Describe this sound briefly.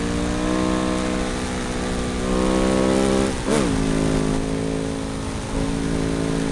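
Husaberg motorcycle engine under way, heard from a camera mounted on the bike.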